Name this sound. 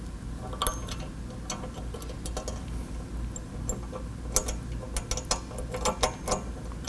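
bolt and nut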